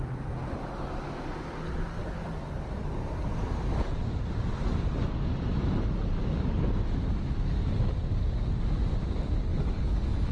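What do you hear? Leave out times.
Wind buffeting the microphone over the low rumble of a moving car, with no speech.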